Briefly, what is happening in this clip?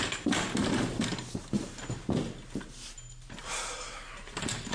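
Thuds and the rattle of a metal wheelchair as a man is kicked out of it, mixed with a man's wordless yelling.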